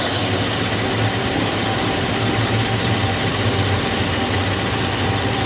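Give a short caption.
Holden Commodore 3.6-litre V6 engine idling steadily, heard from the open engine bay.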